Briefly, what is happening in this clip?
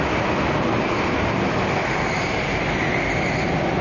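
Go-kart engines running as several karts race around the track, a steady loud drone whose pitch slowly rises and falls as they accelerate and slow.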